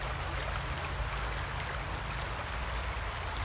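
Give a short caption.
River water running steadily, an even rushing with a low rumble underneath.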